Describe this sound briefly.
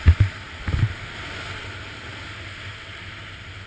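Rushing noise of a snowboard run heard on an action camera.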